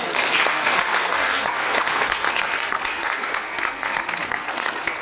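Audience applauding: a dense, steady run of many hands clapping that eases off slightly near the end.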